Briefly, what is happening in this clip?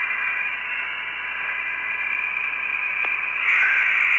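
Steady hiss of the open air-to-ground radio link with no voice on it, narrow like a voice channel, with a thin steady tone and a few faint clicks.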